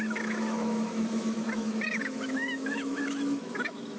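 A motor running steadily with an even hum, its pitch stepping up for about a second and a half in the second half, then dropping back. Higher wavering chirps or distant voices sound over it.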